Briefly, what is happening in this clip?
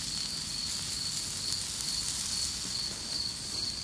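Mici sizzling on a wire grill over charcoal embers: a high hiss that swells and fades.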